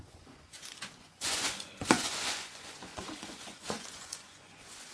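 Rustling and light knocking from the shoebox and shoes being handled, in a few bursts; the longest is about one and a half to two and a half seconds in, with a shorter one near four seconds.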